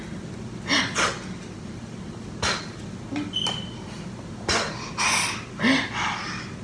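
Short breathy sniffs and snorts with a couple of soft, brief low vocal sounds in the second half, close to the microphone while a baby chews finger food.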